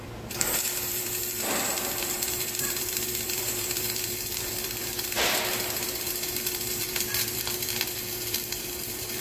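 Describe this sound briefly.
Flux-cored arc welding on a vertical butt joint, laying the first stringer (root) pass.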